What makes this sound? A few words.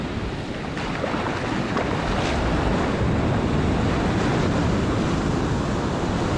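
ocean waves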